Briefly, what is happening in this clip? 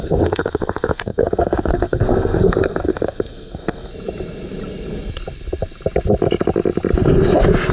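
Muffled underwater rumbling and crackling picked up by a submerged camera as water moves around it while a diver swims, coming in surges with many small clicks.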